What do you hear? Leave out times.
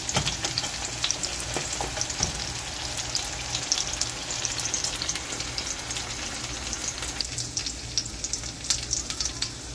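Seasoned salmon fillets sizzling in hot oil in a stainless steel frying pan, a steady hiss with many small pops.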